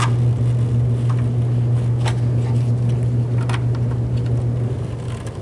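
A steady low hum with a few light clicks as fasteners are threaded by hand onto the emblem studs of a plastic truck grille; the hum eases off near the end.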